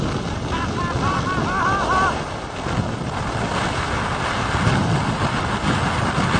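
Gale-force wind buffeting the microphone: a heavy, gusting low rumble that grows stronger about four and a half seconds in.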